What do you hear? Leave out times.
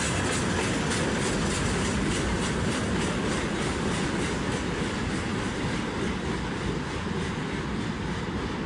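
Freight train of container flatcars and tank cars rolling past close by: a steady rumble of steel wheels on rail with a regular clickety-clack over the rail joints.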